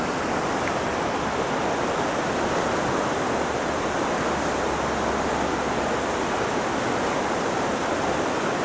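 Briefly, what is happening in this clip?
Fast whitewater river rapids rushing past in a steady, unbroken wash of noise.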